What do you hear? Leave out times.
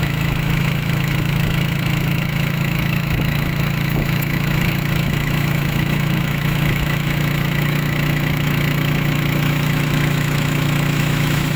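Engine of a road vehicle running steadily as it travels along, a constant low hum with road noise over it.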